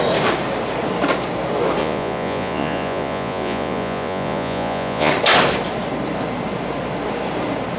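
Classroom room noise with faint voices in the background and a few soft clicks; a short, sharp noise, the loudest thing here, comes about five seconds in.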